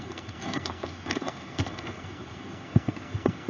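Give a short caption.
Allen key working the fixing screws out of a BMW E90 accelerator pedal assembly: irregular small metal clicks and scrapes, with hands handling the pedal base and footwell trim.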